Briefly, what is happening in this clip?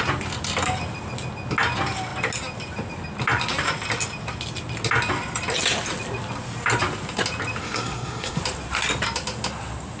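Hydraulic floor jack being pumped by its handle to lift the front of a car by the subframe.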